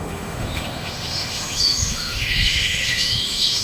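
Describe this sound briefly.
Birds calling.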